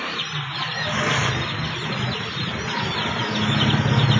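A motor vehicle's engine running nearby over a steady hiss. It grows louder in the last second or so, with a deep pulsing rumble.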